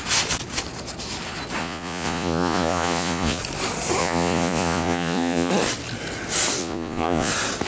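Zipper on a hammock's interior windshield being pulled shut in several long rasping strokes, the pitch of the rasp rising and falling as the pull speeds up and slows, with a few sharp clicks of the pull and fabric near the end.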